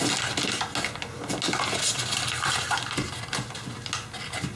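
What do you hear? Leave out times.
Tissue foil being folded by hand: soft, irregular crinkling and small clicks as a flap is reverse-folded and pressed flat.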